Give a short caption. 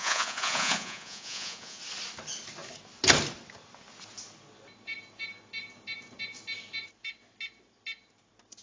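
Microwave oven keypad beeping as buttons are pressed.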